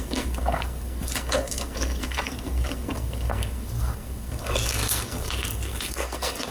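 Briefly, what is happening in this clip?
Close-miked eating sounds: wet chewing and lip smacks of spicy rose braised chicken with soft noodles, with chopsticks clicking now and then.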